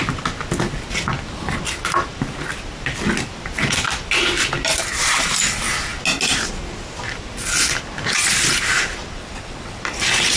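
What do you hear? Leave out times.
Paint being applied to a canvas: faint, irregular scratchy strokes and light taps.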